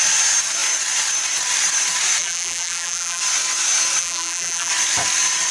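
Handheld electric sander running against a plywood panel: a steady high-pitched motor whine over the hiss of the pad on the wood, with two light knocks about four and a half seconds in.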